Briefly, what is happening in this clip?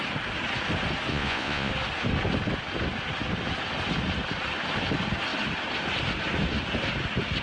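US Coast Guard helicopter flying off, a loud steady engine and rotor noise with irregular low thumps throughout.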